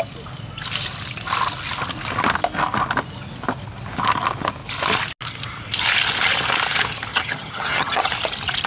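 Water poured from a plastic scoop over live horseshoe crabs in a plastic basin, splashing and trickling, with short knocks as the wet shells are handled.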